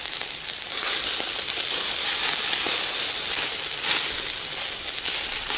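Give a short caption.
Food frying in hot fat in a pan: a steady high sizzle, with frequent small crackles and pops throughout.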